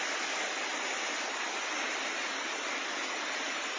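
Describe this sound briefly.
Heavy rain falling steadily, an even hiss with no thunder.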